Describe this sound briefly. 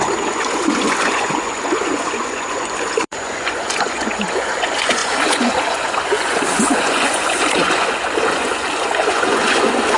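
Shallow river running over stones, with scattered small splashes in the water.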